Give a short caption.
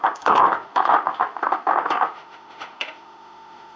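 Sound from a VE301W Volksempfänger valve radio's loudspeaker while it is being tuned: a steady hum with crackling static over it, and scattered pops.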